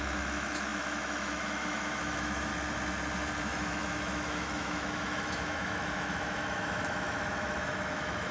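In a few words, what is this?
excavator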